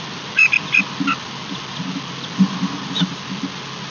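Bald eagle giving short, high-pitched peeps on the nest: four quick notes about half a second in, then a single thinner, higher note near the end, over soft low rustling of nest straw.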